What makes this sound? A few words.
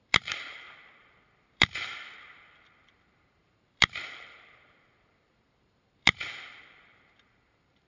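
gunshot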